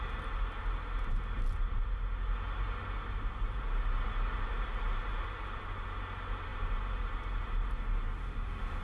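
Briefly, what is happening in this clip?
Car driving at road speed, a steady low rumble of engine and tyres heard from inside the cabin, with an even hiss above it.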